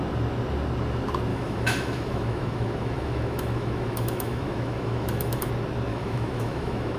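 Steady low hum of the room, with a handful of sharp clicks scattered through it, from a computer mouse being clicked to switch camera views on the security recorder.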